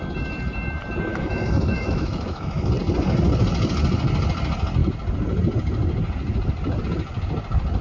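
Diesel locomotives of an approaching CSX freight train, a GE AC4400CW leading, rumbling and growing louder about three seconds in.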